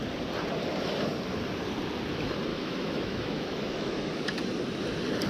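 Sea surf washing over rocks with wind buffeting the microphone: a steady, low rushing noise.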